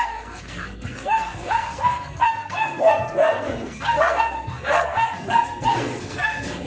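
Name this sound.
dog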